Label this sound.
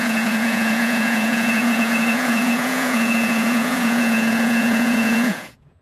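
blender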